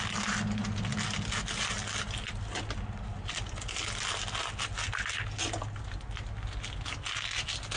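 Water-soaked loofah gourd skins being peeled and torn off by hand: wet crinkling and tearing in irregular bursts, with a few sharp clicks, loudest about four and a half seconds in.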